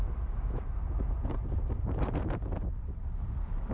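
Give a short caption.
Wind buffeting the microphone from a moving car, over a steady low road rumble.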